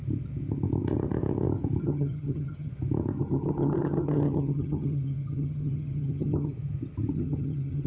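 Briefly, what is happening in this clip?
New Holland TL90 tractor's diesel engine running steadily at road speed, heard inside the cab.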